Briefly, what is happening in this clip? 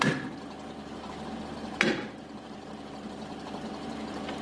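Heavy hammer blows driving a steel collar into place on top of a timber lock gate.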